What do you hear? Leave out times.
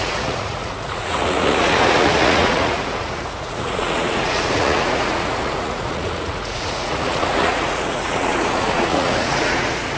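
Small lake waves breaking and washing up on a sandy shore.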